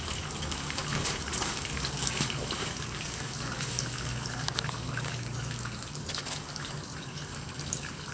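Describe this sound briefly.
Water trickling and dripping into a horse's water tub, with scattered small drips over a steady low hum.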